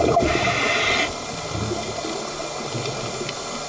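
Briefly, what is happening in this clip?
Scuba diver breathing through a regulator.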